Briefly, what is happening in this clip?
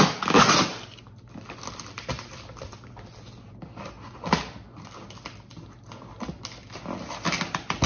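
A taped cardboard shipping box being opened by hand: irregular scraping, tearing and crackling of packing tape and cardboard, with a few louder knocks as the box is handled.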